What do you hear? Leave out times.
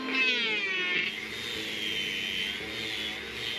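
Electric hand planer (Maktec) spinning up.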